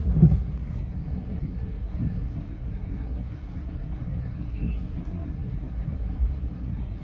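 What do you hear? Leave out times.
Steady low rumble of an NJ Transit passenger train heard from inside the coach while under way.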